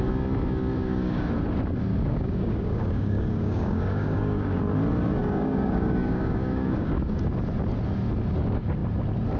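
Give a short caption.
Quad (ATV) engine running hard onboard, its pitch rising and falling again and again as the throttle opens and closes, with wind buffeting the microphone.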